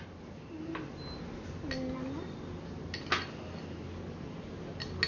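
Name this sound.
spoon and bowl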